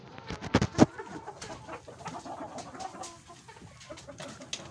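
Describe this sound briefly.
Chickens clucking, with scattered sharp knocks and clicks.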